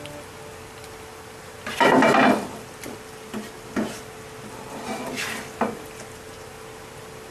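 A metal utensil scraping and clattering against cookware for about half a second, about two seconds in, followed by a few lighter knocks and one sharp click near six seconds in.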